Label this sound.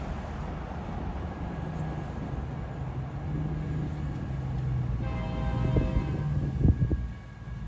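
diesel locomotive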